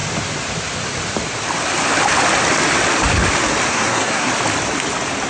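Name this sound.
stream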